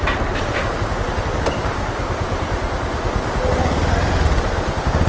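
Motorcycle engine running at low speed under a steady rushing noise as the bike rolls across a steel-decked suspension bridge, with a few light clicks in the first couple of seconds.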